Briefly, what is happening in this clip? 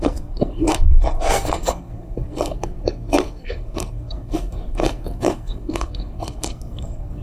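Close-miked chewing of crunchy food, a quick irregular run of sharp crunches.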